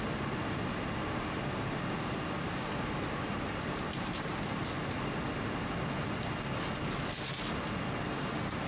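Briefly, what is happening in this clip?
Boeing 747-400's Pratt & Whitney PW4056 turbofans running at taxi power, heard inside the upper-deck cabin as a steady engine noise with a low steady hum.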